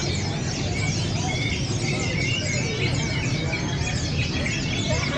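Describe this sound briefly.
Many caged competition songbirds singing at once: a dense, unbroken chorus of fast overlapping chirps, whistles and trills.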